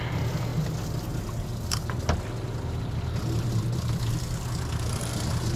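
A boat's engine running steadily with a low drone, with water rushing along the hull. Two light clicks come about one and a half seconds in.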